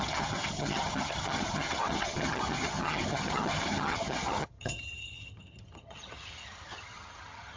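Water splashing as a dog swims and thrashes at the surface, a fast, irregular run of splashes that cuts off sharply about four and a half seconds in, leaving only a faint hiss.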